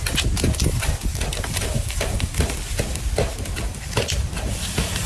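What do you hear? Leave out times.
Pig-head pieces grilling on a wire rack over charcoal embers: scattered, irregular crackles and pops, with light clicks of bamboo tongs against the meat and the grill as it is turned.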